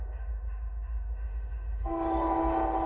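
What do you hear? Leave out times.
Nathan K5LA five-chime horn on NS Dash 9-44CW locomotive 9728, sounding two long blasts.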